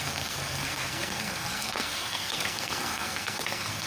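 A steady outdoor hiss with a few scattered sharp ticks and a faint low hum underneath.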